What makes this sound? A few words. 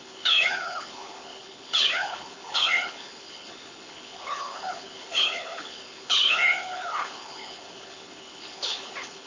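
cat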